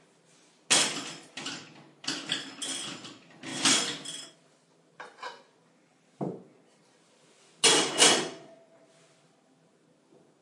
AMBKtchn sorting smaller kitchenware clattering
Here you can hear the process of me sorting out the dishes and small kitchenware. You can use this sound for your kitchen ambience bed to create a feeling of hustle and people working offscreen in a restaurant or some place like that.
ambience, household, active, field, cafe, recording, performed, restaurant, kitchen